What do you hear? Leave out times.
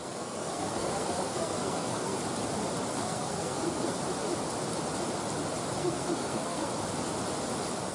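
Steady rushing of river water pouring over a weir.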